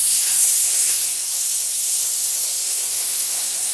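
Compressed-air paint spray gun spraying paint, a steady high hiss.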